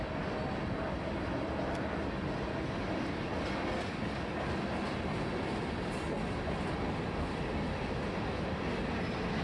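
Freight train cars, autoracks and boxcars, rolling steadily past at close range: continuous noise of steel wheels on the rails with clicking over the rail joints.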